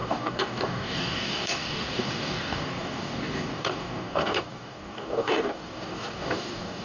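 Handling noise as a vinyl record is set onto a portable turntable's platter: faint, scattered clicks and light knocks, with one sharper click about one and a half seconds in.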